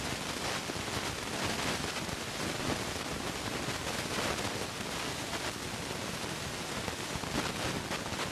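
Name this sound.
static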